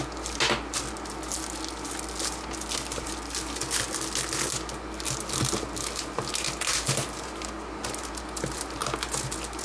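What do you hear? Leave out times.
Plastic stretch wrap crinkling and packing tape and cardboard tearing as a wrapped cardboard parcel is slit and pulled open by hand. Irregular rustling with scattered sharp snaps.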